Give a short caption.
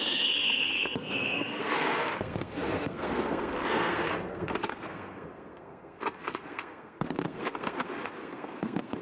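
Fireworks display in full barrage: a dense, rapid run of shell bursts and crackling reports.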